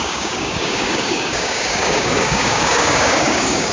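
Wind-driven waves washing onto a stony lakeshore, with strong wind rushing over the microphone.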